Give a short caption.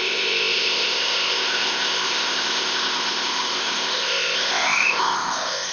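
Corded electric drill running as it bores a pin hole through a ramrod's tip.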